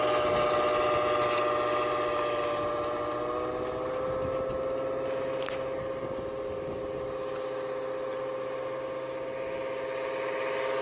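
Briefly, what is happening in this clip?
Engine of a one-third-scale radio-controlled Sopwith Pup model biplane on a slow, low flyby.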